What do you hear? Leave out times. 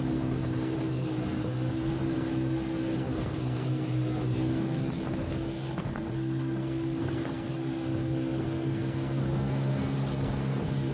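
Motorboat engine running at a steady speed, a constant even hum, with water rushing past the hull and wind on the microphone.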